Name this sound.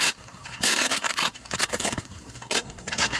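shovel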